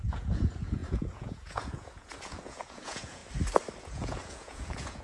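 Footsteps walking over fallen leaves and a wet path: an irregular run of soft crunches, with one sharper click a little before three and a half seconds in, over a low rumble.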